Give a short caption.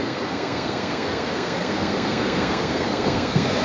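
Heavy storm surf crashing against a seawall, a continuous rush of breaking water and spray with wind.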